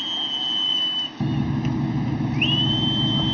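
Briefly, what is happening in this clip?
Boatswain's pipes (bosun's calls) piped by sailors.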